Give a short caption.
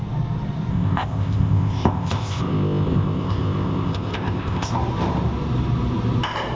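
Stainless steel knocking and clinking as a mesh stock basket is handled and its perforated lid is latched shut, over a steady low hum.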